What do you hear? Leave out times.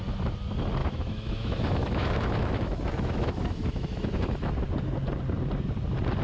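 Heavy wind buffeting on the microphone over a Yamaha Tracer 900's inline three-cylinder engine running steadily underneath.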